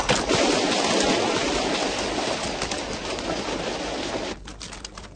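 Rushing water, pouring over a ledge, a steady dense noise that drops away suddenly near the end, leaving a quieter bed with scattered small clicks.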